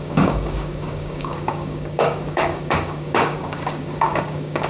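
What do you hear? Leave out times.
Light clicks and taps of a hand screwdriver working screws out of an HP DV9000 laptop's plastic bottom panel.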